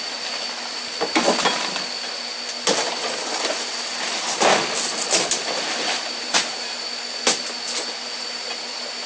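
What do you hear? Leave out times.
Dry and green fan-palm fronds rustling and crackling in irregular bursts as they are pulled and handled, with several sharp cracks scattered through. A steady high tone runs underneath.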